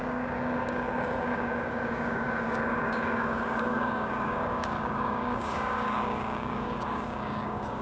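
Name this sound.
powerboat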